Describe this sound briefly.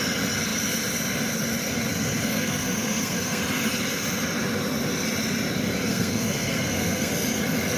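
A Fairchild Republic A-10 Warthog's General Electric TF34 turbofan engines running steadily on the ground: a constant jet rush with a high whine held at one pitch.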